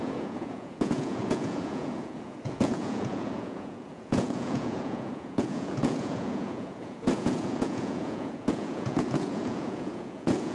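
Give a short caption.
Fireworks display.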